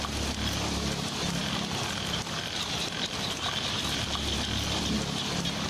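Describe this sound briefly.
Heavy rain drumming steadily on a tin roof, a dense patter. A low rumble of thunder swells and fades several times underneath it.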